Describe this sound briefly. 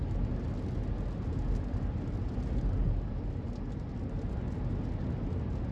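Steady low rumble of a moving car heard from inside the cabin: tyre and engine noise on a wet highway.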